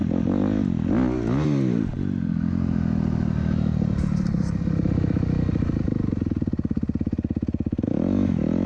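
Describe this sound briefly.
Honda dirt bike engine heard close up from on board, revving up and falling back again and again as it is ridden. It is choppy.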